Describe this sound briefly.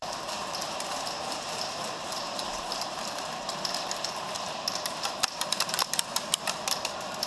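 Airsoft gunfire.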